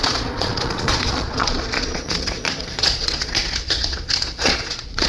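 Coarse 60-grit sandpaper crackling and crinkling as it is folded back and forth over the edge of a board, so that it splits along the crease. The crackles are irregular, with a louder run about four and a half seconds in.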